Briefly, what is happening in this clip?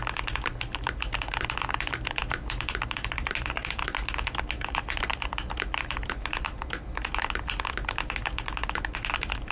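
Fast, continuous typing on custom mechanical keyboards with lubed, filmed linear switches on aluminium plates and JTK keycaps. The first is an IKKI Aurora R1 with Equaz Tangerine switches and PE foam and tape mods.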